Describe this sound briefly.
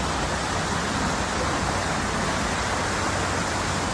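Water running in a garden water feature's shallow channel and pool: a steady rushing hiss that grows gradually louder.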